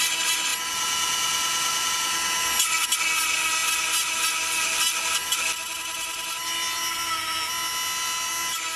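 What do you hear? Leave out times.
Small 12-volt battery-powered chain grinder running with a steady electric whine, grinding the cutters of a chainsaw chain that was dulled by hitting nails.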